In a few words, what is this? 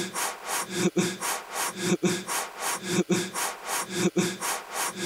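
breath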